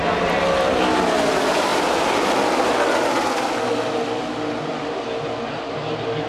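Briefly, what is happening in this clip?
A pack of NASCAR Cup stock cars with V8 engines running at full speed past the grandstand.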